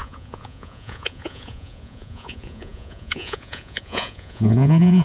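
Baby monkey eating banana fed from a spoon: small, soft smacking and chewing clicks. Near the end, a man's voice sounds briefly and louder, with a drawn-out rising-then-falling pitch.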